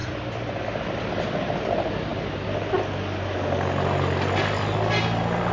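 Heavy diesel truck engines working in low gear, a steady engine note over general traffic noise that grows louder about three and a half seconds in.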